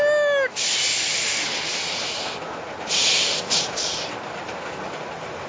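A man imitating a steam train into a microphone over a PA: a short whistle-like hoot that rises and falls, then a loud hiss lasting about two seconds and a few shorter hissing puffs.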